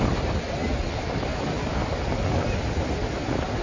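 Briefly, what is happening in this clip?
Wind buffeting the microphone with a steady low rumble, over the wash of surf on the beach.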